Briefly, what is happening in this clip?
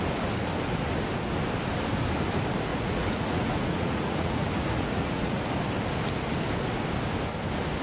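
Rushing water from river rapids below a waterfall.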